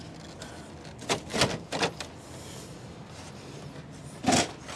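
Hands working at a pickup truck's plastic-and-chrome front grille, making a few short knocks and scrapes, with the loudest one about four and a half seconds in.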